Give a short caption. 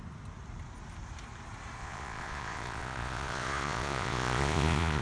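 Road noise of a moving car heard from inside it.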